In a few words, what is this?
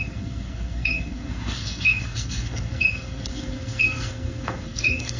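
EKG machine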